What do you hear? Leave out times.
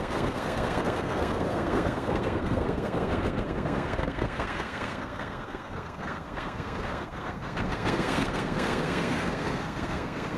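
Strong hurricane wind buffeting the microphone over the wash of surf running up the beach.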